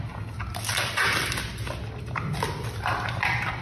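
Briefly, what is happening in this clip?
Giant panda biting and chewing bamboo shoots: irregular crisp snaps and crunches.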